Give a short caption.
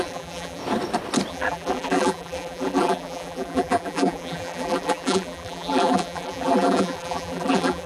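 Knife blade shaving thin curls down a wooden stick to make a feather stick.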